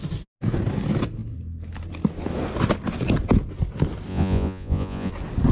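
Scissors cutting through the corrugated cardboard wall of a pallet box: irregular crunching snips, with the cardboard scraping and tearing.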